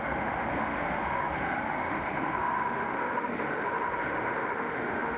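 Electric regenerative ring blower for aeration running steadily: a loud, even, noisy rush of air with a hum, pushing out a lot of air and pressure. It is being test-run and working properly.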